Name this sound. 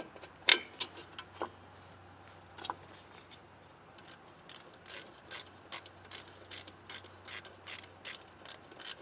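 ratchet wrench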